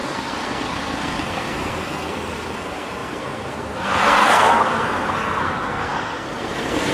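Street traffic noise with a car passing close by, swelling about three and a half seconds in and fading about a second later.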